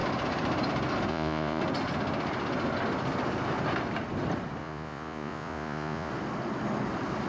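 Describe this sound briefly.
Diesel engine of a Peterbilt semi tractor with straight stacks, running as it pulls a flatbed loaded with lumber slowly past and away, loudest as it goes by, with a few sharp clanks.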